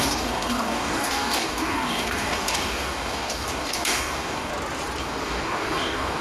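Subway station concourse ambience: a steady low hum and hiss, with a single sharp click about three and a half seconds in.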